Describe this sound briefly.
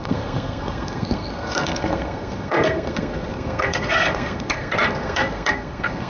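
Scattered light metallic clinks and knocks from handling coals and metal tools around a cast-iron Dutch oven.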